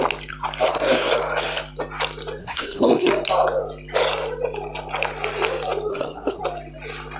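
Close-miked eating by hand: fingers squishing and mixing rice on a glass plate, then wet chewing of a mouthful. The chewing comes with many small irregular clicks and smacks.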